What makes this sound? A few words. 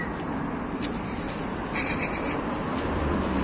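car engine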